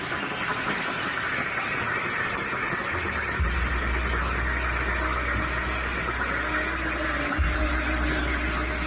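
CNC plasma torch cutting 4 mm metal plate at 60 amps, its compressed-air arc giving a loud, steady hiss. A low hum comes in about a third of the way through.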